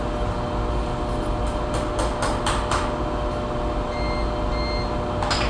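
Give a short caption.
Daisy-chained CyberPower UPS units switching to battery after mains power is pulled.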